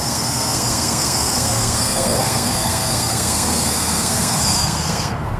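Water rushing under pressure through the fill hose and valve into the tire, a steady hiss that cuts off suddenly near the end as the flow is shut off. A steady low machine hum runs underneath.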